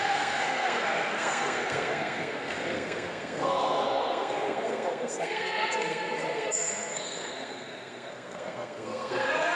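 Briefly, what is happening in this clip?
Futsal ball being kicked and bouncing on a gym floor in a few sharp knocks, amid players' shouts that echo around the sports hall.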